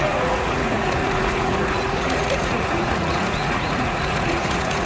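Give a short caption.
Steady outdoor background noise with faint, indistinct voices of distant people murmuring.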